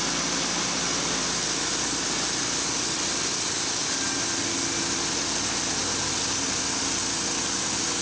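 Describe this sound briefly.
Logmaster LM1 bandsaw mill running steadily at full cut, its band blade sawing lengthwise through a pine cant to split off boards.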